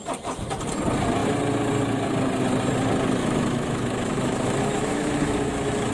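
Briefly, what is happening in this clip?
Scattered metal knocks and clicks.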